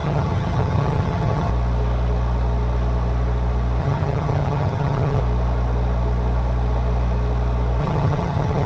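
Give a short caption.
Aquarium pump motor humming steadily.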